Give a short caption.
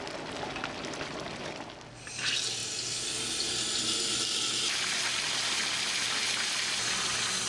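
Sauce cooking in a wok.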